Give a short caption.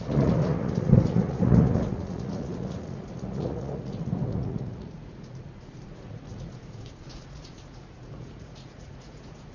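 Thunderstorm recording: steady rain throughout.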